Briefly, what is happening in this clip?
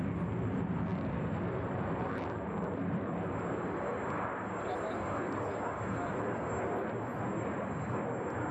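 Jet noise from the JF-17 Thunder's Klimov RD-93 afterburning turbofan as the fighter flies display maneuvers overhead: a loud, continuous rushing sound.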